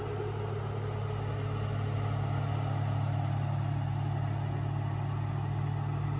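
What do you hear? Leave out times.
Komatsu GD655 motor grader's diesel engine running steadily under load as it works material.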